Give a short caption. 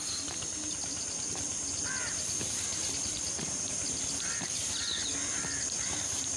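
Village field ambience: insects shrilling steadily at a high pitch, with birds calling in short runs of repeated notes.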